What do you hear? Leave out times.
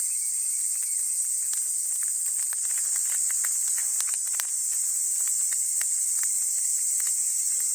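Steady high-pitched chorus of insects, with scattered small crackles and pops from a smouldering fire of dry grass, dead leaves and twigs.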